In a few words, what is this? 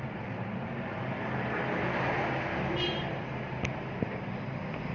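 motor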